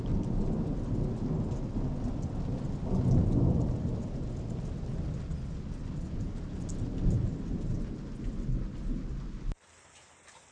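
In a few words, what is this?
thunderstorm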